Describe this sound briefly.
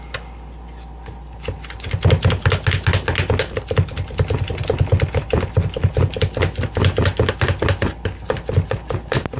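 Two plastic spatulas tapping and scraping on the frozen metal plate of a home rolled-ice-cream pan, chopping cream and mozzarella as it freezes.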